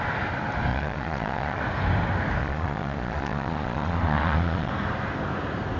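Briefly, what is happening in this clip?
Distant freight train's diesel locomotives approaching, heard as a steady low rumble with a faint higher hiss.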